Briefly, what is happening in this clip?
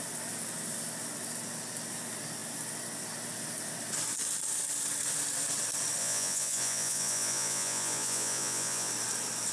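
Chicken drumsticks sizzling on a gas grill rotisserie, a steady hiss of fat cooking.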